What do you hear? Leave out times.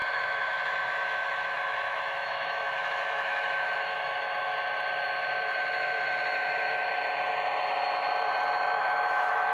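HO-scale model Union Pacific diesel locomotives' sound decoders playing diesel engine sound at full throttle (notch 8) through small onboard speakers: a steady, thin engine drone with no deep bass, swelling slightly as the units pass.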